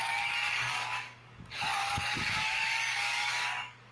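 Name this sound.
toy motor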